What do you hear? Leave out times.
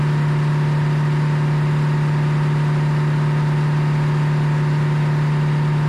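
Large circular sawmill with a belt drive, running free between cuts: the blade and drive make a steady hum at one even pitch.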